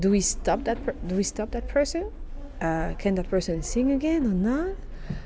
City Library, Hamm, Germany - The heritage of genocide…
… Carole continues telling us how artists, and especially women artists picked up the task of facing the heritage of genocide und of healing social trauma…
16 June 2014